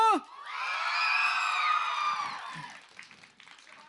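Concert audience shouting and cheering in answer to the singer's call to make noise, a mass of many voices that swells just after a man's last word on the microphone and fades out by about three seconds in.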